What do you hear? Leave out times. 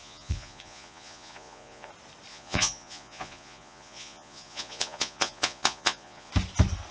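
Metal parts of a Honda XL250S rear brake panel and its cam lever being handled and set down: a few separate knocks.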